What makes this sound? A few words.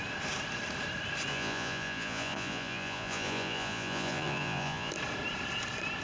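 chirping chorus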